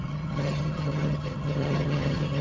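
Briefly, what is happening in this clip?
Sri Lanka Railways Class S12 diesel multiple unit approaching across a viaduct, its diesel engine a steady low hum that grows louder as it nears.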